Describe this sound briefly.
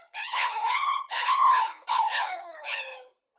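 Puppies whining and crying in a long, nearly unbroken run of high, wavering calls: pleading cries for attention.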